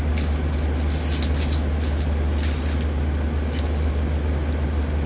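Steady low hum with a constant hiss underneath, and a few faint clicks about a half to two and a half seconds in.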